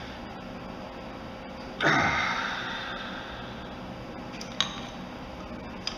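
Wrench turning a nut welded onto a broken bolt in a cylinder head, working the bolt loose. About one and a half seconds in there is one loud sound that falls in pitch and fades over about a second, and later two short sharp clicks.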